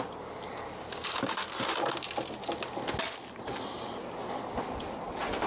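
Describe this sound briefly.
Crinkling and crackling as frozen banana and watermelon scraps are handled and pulled apart.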